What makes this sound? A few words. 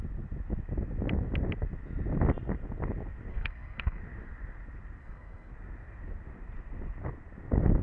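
wind noise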